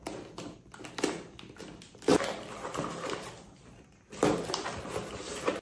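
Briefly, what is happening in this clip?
Cardboard box being opened and handled: irregular rustling and scraping with several sharp knocks, broken by a few brief drops to silence.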